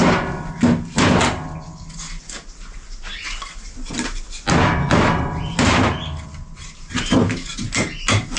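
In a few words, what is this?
hammering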